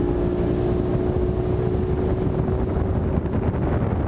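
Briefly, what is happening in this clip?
Bass boat's outboard motor throttling up.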